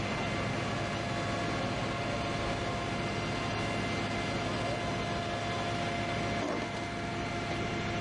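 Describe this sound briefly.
Rocket launcher vehicle's engine running steadily with a low hum and a steady whine while its reload crane lowers a rocket pod.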